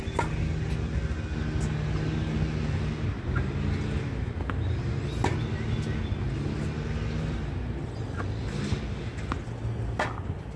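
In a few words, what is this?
tennis racket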